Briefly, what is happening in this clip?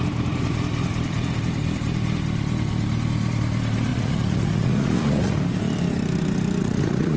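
Several motorcycle engines idling together, among them a 2005 Yamaha YZF-R1's inline-four through a Bright Logic aftermarket exhaust, with a steady low note.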